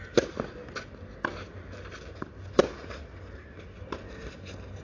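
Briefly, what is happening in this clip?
Tennis ball struck by rackets in a rally on a clay court.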